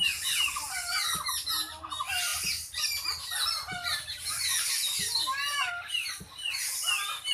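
A chorus of many birds calling at once: short, overlapping whistled and chirping notes that slide up and down in pitch, over a steady high hiss.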